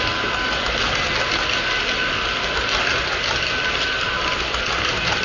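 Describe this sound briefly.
H0 scale model train (ÖBB Railjet set) rolling along the track over a steel truss bridge.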